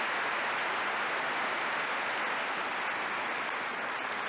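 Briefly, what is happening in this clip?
Concert hall audience applauding.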